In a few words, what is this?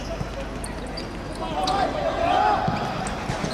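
football match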